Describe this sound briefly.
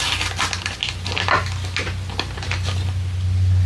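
Cardboard box of cornstarch being torn and pulled open by hand.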